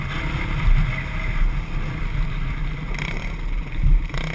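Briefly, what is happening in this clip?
Honda CRF450X dirt bike's engine running under load on a rough trail, with wind buffeting the microphone. Two sharp knocks stand out, one early and one later.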